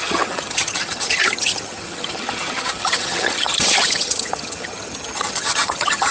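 Landing net dipped in lake shallows and lifted out, with water splashing and dripping off the mesh, loudest about three and a half seconds in, among a few scattered light knocks and rustles.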